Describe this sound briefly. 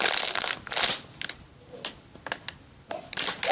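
Clear plastic packaging crinkling as fingers squeeze a unicorn squishy toy through it. It comes in several long stretches with short pauses between.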